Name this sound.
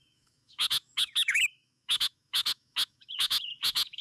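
bulbul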